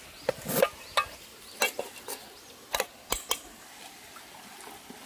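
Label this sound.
utensil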